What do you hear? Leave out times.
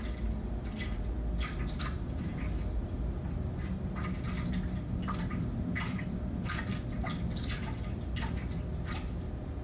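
Cat lapping water from the thin stream of a small drinking fountain.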